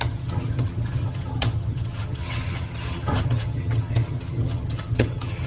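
Omega boar-bristle shaving brush working thick lather on the face: soft wet swishing with scattered crackling clicks from the lather, over a steady low hum.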